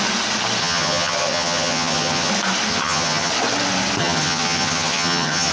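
Pieces of rabbit meat simmering in liquid in a frying pan on a gas stove: a steady bubbling hiss with small pops and a few light clicks.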